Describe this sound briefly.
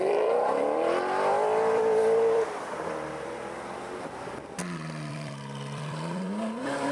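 Ferrari V8 sports cars, among them a 458 Italia, accelerating hard: the engine note climbs in pitch again and again, cut short by upshifts.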